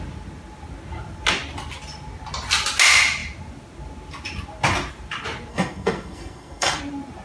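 A wooden wardrobe door being opened, then a string of clicks and knocks as a Nerf blaster is handled and things are moved about on the wardrobe shelves. The loudest is a short, hissy burst about two and a half seconds in.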